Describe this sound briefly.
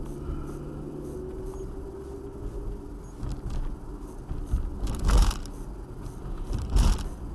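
Car driving, heard from inside the cabin through a dashcam: steady road and engine rumble with a faint hum, broken by a few sharp knocks.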